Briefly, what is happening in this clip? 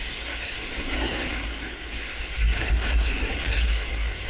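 Wind buffeting a helmet-mounted camera's microphone during a run down a packed-snow ski slope, in uneven gusts of deep rumble with the hiss of snow scraping under the rider.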